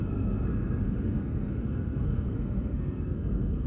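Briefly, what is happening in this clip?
Airbus A320's jet engines spooling up to takeoff thrust, heard from the cabin over the wing.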